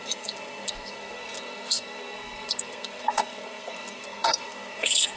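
Eating sounds of a person chewing grilled seafood: scattered small wet clicks and smacks, with a few sharper knocks of tableware and a faint steady high whine underneath.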